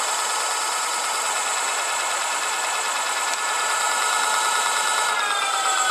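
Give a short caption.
Electric motor running at full speed with a steady whine of several stacked tones.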